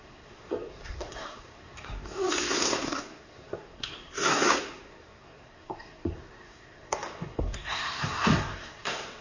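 A person drinking juice: wet slurping and sucking at a glass in three longer bursts, about one and a half, four and seven and a half seconds in, with short clicks and knocks between them.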